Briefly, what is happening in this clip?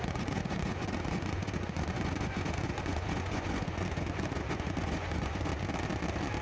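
Fireworks going off in a dense, unbroken barrage of blasts, so many and so close together that they merge into one continuous loud din.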